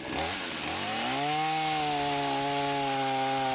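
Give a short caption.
Husqvarna two-stroke chainsaw making a test cut through a log.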